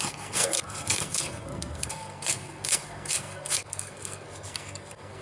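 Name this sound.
scissors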